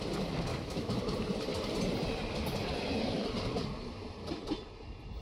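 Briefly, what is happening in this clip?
Indian Railways passenger coaches of a departing express train rolling past, steel wheels rumbling on the track with sharp clicks over the rail joints.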